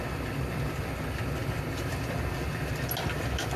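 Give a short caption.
A steady low mechanical hum.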